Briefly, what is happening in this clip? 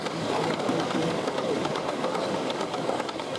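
0 gauge model train running past on the layout: a steady rumble of wheels and motor, with wheels ticking over the rail joints.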